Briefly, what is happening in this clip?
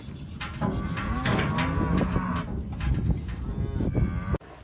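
Calves bawling in a cattle working chute.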